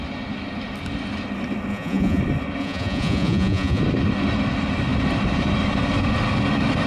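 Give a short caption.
CFR class 477 electric locomotive passing close by, its rumble and steady low hum growing louder as it approaches.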